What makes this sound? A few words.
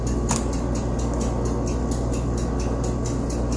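room hum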